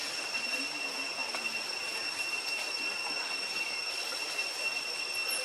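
Steady high-pitched insect drone: one constant tone with a fainter, higher one above it, over a soft background hiss.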